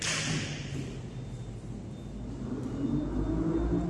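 Jiu-jitsu grappling on padded mats: a short, sharp swish about a quarter second in, then low thuds and a rumble of bodies shifting on the mat near the end.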